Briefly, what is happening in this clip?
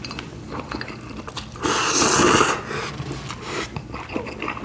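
Close-miked eating sounds: a person bites and chews spicy instant ramen noodles and dumplings, with many short wet clicks and smacks throughout.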